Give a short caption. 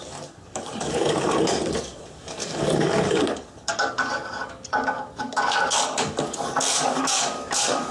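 Ratchet wrench clicking in quick runs as the last exhaust manifold fastener is backed off, with some short metallic clinks from the tool and exhaust pipe.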